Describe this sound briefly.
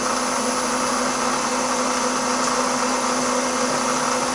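Bridgeport vertical milling machine running with its spindle turning slowly: a steady motor hum with a constant low tone.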